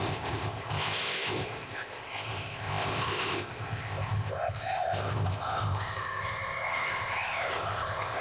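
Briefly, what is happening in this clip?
Monster truck engine revving in repeated surges.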